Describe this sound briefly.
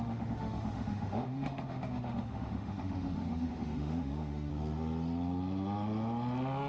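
Yamaha XJ6's inline-four engine pulling through the gears.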